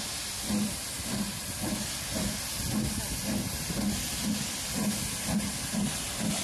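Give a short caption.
Steam locomotive pulling away with a train, its exhaust chuffing in a steady beat that gradually quickens, with steam hissing. As the engine goes past, the chuffs give way to the continuous rumble of the coaches rolling by on the track.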